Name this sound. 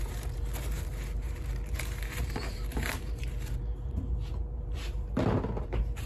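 plastic bag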